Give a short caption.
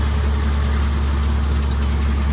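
Farm tractor's diesel engine running steadily under load as it pulls a Krone Comprima round baler baling hay, with the baler's machinery running along with it as a constant low drone.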